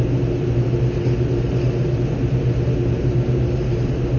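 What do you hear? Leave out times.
A steady low hum of room noise.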